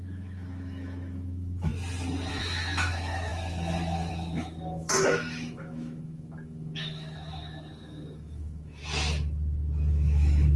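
A woman's quiet, slow breathing while she holds a seated twist, long soft breaths a few seconds each, with one short sharp breath about five seconds in. A faint low hum underneath.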